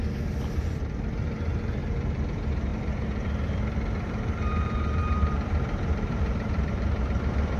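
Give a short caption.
Toyota forklift engine running steadily while it carries a load onto a trailer deck.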